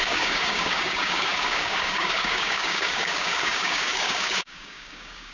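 Mountain stream rushing steadily over small cascades. It cuts off suddenly near the end, leaving only a faint background hush.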